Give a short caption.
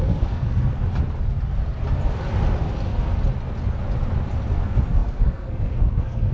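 Pickup truck driving over a sandy desert track, heard as a steady low rumble with heavy wind buffeting on an outside-mounted microphone.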